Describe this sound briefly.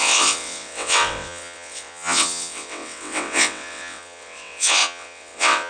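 Steel spanners clinking against each other and against a copper brake pipe's union nut in about a dozen irregular sharp clicks while the nut is nipped up, one spanner holding the fitting below.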